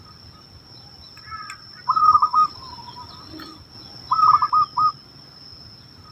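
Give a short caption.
Zebra dove (perkutut) cooing.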